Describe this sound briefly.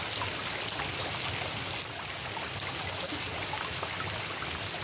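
Steady rain falling on the open water of a fish pond: a dense, even hiss of drops hitting the surface, with many small splashes and a few louder drop hits standing out here and there.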